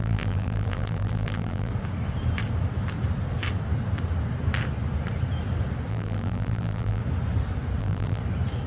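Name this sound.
insect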